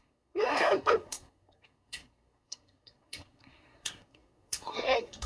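Wet mouth clicks and smacks of children chewing sour gumballs, with a short wordless moan about half a second in and another near the end.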